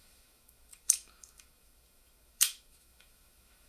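Sharp plastic clicks as the foil head of a Kemei electric foil shaver is handled and snapped back onto the body: two loud clicks about a second and a half apart, with a few fainter ticks around them.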